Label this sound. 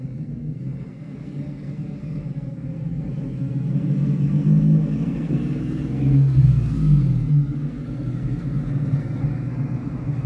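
vehicle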